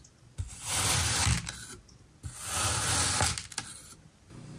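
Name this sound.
kinetic sand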